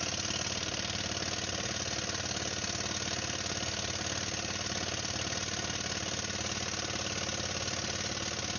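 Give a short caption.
Rig-mounted pneumatic rock drill hammering steadily as it drills an anchor hole into a stone wall, a dense, even run of rapid blows.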